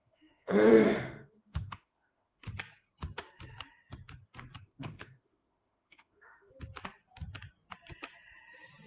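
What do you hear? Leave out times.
Computer keyboard being typed on: a run of separate key clicks as a word is entered.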